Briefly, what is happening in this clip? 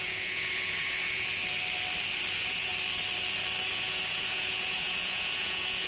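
Large steam-powered circular sawmill blade ripping through a Chinese elm log: a loud, steady, high hiss of the cut with a faint hum from the spinning blade underneath.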